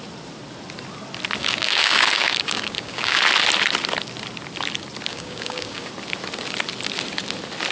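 Baby Netherland dwarf rabbit eating dandelion leaves: two bursts of leaf rustling and crunching about one and a half and three and a half seconds in, then fainter quick chewing clicks.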